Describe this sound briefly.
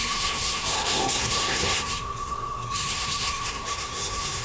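Gloved fingers rubbing charcoal into paper to blend the shading: a soft, papery hiss in two stretches.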